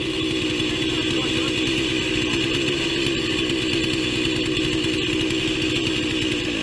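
A small engine running steadily at an even speed, with a fast, regular pulse.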